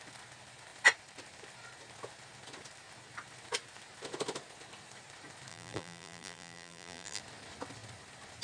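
Sparse small clicks and crackles over a faint low hum, with one sharp click about a second in and a short cluster of taps about four and a half seconds in.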